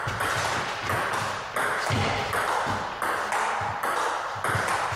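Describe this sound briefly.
Table tennis rally.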